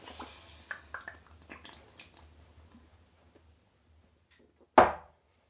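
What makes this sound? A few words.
sauna stove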